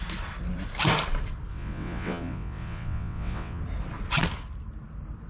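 Two sharp cracks of an airsoft gun firing, one about a second in and the other about three seconds later.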